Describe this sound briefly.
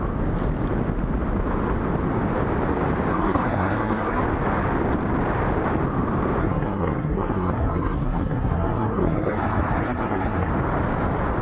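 Wind buffeting a GoPro microphone as a mountain bike rides fast over a dirt trail, with tyre and frame rumble from the rough surface.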